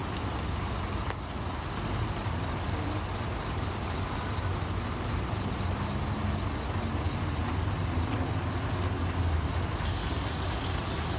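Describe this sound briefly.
Parked heavy diesel trucks idling close by: a steady low engine rumble with no break.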